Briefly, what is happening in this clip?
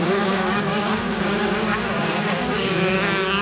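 Small two-stroke motocross bike engines revving, their pitch rising and falling over and over, with a steady lower drone underneath.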